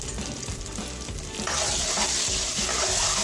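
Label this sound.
frying food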